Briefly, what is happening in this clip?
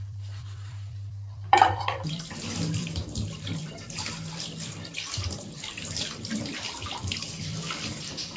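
A low steady hum.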